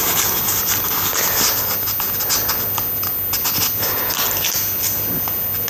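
Paper and card pages of a small handmade journal being turned and handled: faint rustling and light clicks, with two sharper taps about two-thirds of the way through.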